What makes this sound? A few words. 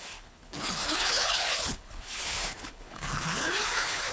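zipper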